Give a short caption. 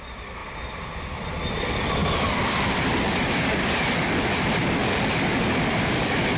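Electric trains passing through a station at speed, a loud rushing noise of wheels on rail.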